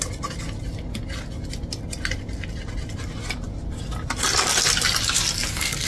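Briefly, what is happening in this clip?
Paper pouches of instant pudding mix crinkling as they are handled and torn open.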